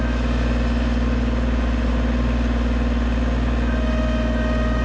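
Engines of a Bobcat compact track loader and a small Kubota mini excavator running steadily at close range, a deep constant hum. A thin steady whine joins about four seconds in.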